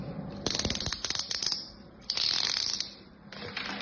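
Knife tip working at the plastic film around bars of soap: a rapid run of sharp ticks and clicks for about a second, then a short crinkly rustle of the plastic wrap.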